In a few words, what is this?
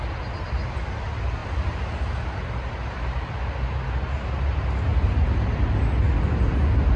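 ambient rumble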